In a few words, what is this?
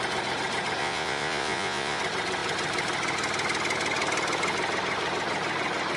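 tractor engine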